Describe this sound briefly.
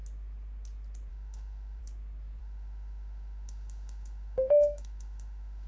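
Soft, scattered computer mouse clicks over a steady low hum.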